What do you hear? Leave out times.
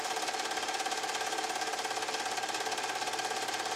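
Film projector running with a steady, fast, even mechanical clatter and a constant motor hum.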